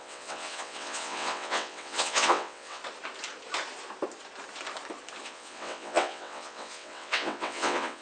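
A litter of puppies playing on tile and rag rugs: scattered scuffling, claw clicks and rustles, with sharper knocks about two and a half seconds in, again past halfway, and in a cluster near the end.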